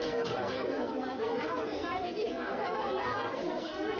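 Many children's voices chattering at once in a crowded school hallway.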